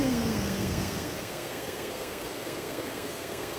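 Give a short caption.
Sea water rushing and churning against the side of a moving cruise ship, a steady, even hiss of surf and spray.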